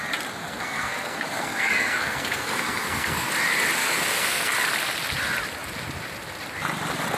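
Fast-flowing muddy floodwater rushing steadily over ground and into flooded fields. A bird calls several short times over it.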